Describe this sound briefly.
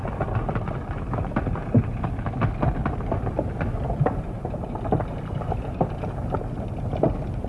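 Underwater lava eruption: a steady low rumble with frequent crackles and pops throughout.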